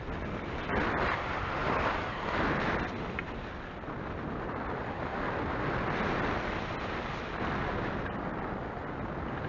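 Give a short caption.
Wind rushing over the microphone of a camera mounted on a hang glider in flight.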